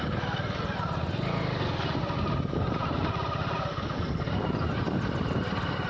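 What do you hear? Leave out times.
Motorcycle riding noise: the engine running steadily while wind rushes over the microphone.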